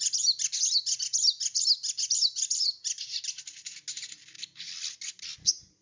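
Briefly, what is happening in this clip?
A caged sogon songbird singing.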